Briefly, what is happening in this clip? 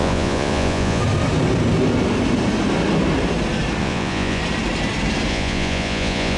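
Steady jet-engine roar from the Airbus A320 and its pushback tug during pushback.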